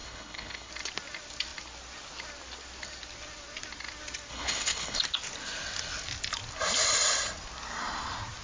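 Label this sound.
fly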